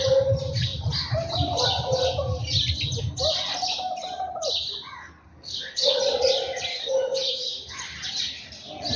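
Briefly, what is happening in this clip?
Small birds chirping busily, many short high notes overlapping almost without a break.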